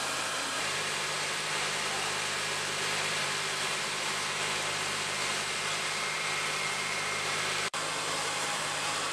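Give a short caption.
Fire truck engines running steadily: a constant low hum under a dense rushing noise, with two very brief dropouts.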